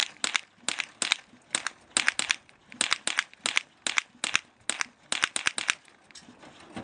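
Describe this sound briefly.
Rapid semi-automatic fire from an AR-style rifle.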